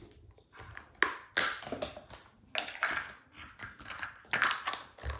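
Small clear plastic cup and lids being handled and set down: a handful of sharp clicks and short rustles, spread out with gaps between them.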